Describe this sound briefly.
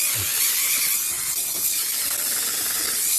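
Handheld rotary tool fitted with a wire brush, running steadily and scouring the dry deadwood of a bonsai trunk: a continuous scratchy hiss.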